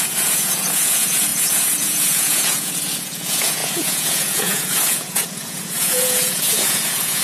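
Thin black plastic bag rustling and crinkling, with many short crackles, as hands open it and tip out small fish.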